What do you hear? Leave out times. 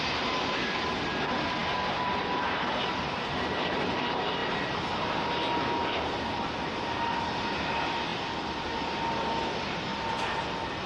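Airliner passing.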